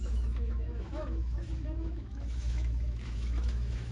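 Indistinct voice in the background, rising and falling for the first couple of seconds, over a steady low hum of store ambience.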